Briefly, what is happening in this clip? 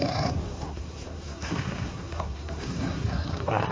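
Domestic cat purring steadily.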